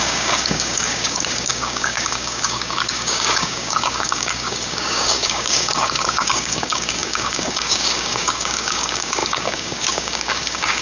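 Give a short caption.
A hairless Xoloitzcuintli dog eating chopped food from a bowl: irregular wet chewing and licking with many sharp little clicks. The dog has only four fangs and no other teeth.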